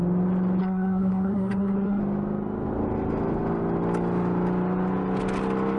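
Car engine heard from inside the cabin, pulling under steady acceleration, its pitch rising slowly throughout.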